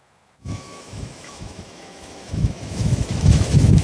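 Wind buffeting an outdoor microphone in a snowstorm: a brief dead silence, then faint hiss with irregular low rumbling gusts that grow stronger in the second half.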